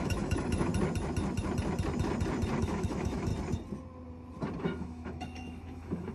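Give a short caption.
Cat 385C excavator's diesel engine running under load while its hydraulic hammer (breaker) works into frozen ground. Scattered knocks and clanks come first.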